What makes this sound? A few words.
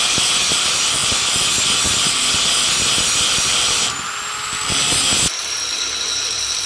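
angle grinder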